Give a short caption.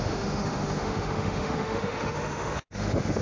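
Mahindra 585 DI tractor's four-cylinder diesel engine running steadily under load as it pulls a blade leveller through loose sandy soil.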